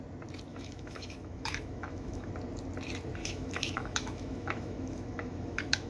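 A fork mixing soft garlic-parsley butter in a ceramic bowl: irregular squishing with light scrapes and clicks of the fork against the bowl, over a steady low hum.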